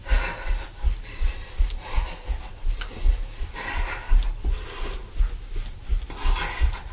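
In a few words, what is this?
breathing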